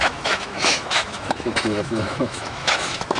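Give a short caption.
Tennis balls struck by rackets during a doubles rally on a clay court: several sharp knocks at uneven intervals, with people's voices alongside.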